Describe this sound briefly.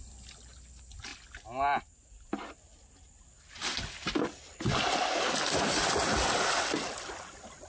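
Knocks on a small boat's hull.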